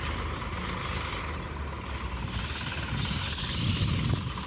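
Tractor diesel engine running steadily under load as it pulls a stuck combine harvester.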